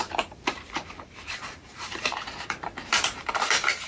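A small cardboard box being handled and opened by hand: light rustling, scratching and clicking, with two louder crackles near the end.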